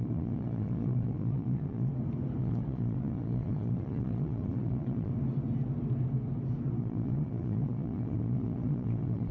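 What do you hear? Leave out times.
Jet airliner cabin noise in cruise flight: a steady, unbroken low drone of engines and rushing air heard from inside the cabin.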